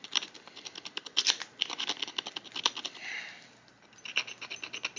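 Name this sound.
stone scraping bone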